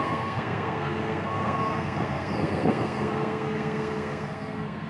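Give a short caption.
Tracked excavator's diesel engine running steadily, with a whine that rises and drops away at intervals and several sharp knocks scattered through.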